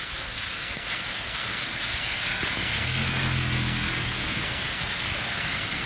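A vehicle passing in the rain: a low engine hum and hiss that swell about two and a half seconds in and ease off, over a steady hiss of rain.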